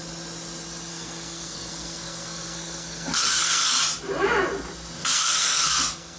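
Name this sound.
CNC machine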